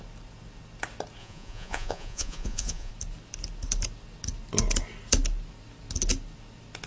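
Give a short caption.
Computer keyboard keys and mouse buttons clicking in irregular clusters, over a steady low hum.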